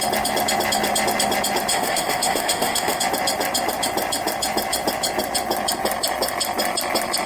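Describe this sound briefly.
Model Corliss steam engine running, its valve gear and exhaust beating out a rapid, even rhythm.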